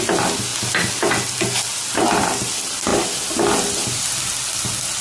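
Diced onions sizzling in hot coconut oil in a nonstick pan, with a steady frying hiss. A spatula scrapes and stirs through them about once a second.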